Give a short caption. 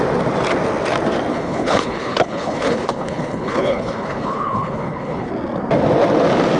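Skateboard wheels rolling over rough asphalt, broken by sharp cracks of the tail popping and the board slapping down on landings, about a dozen times.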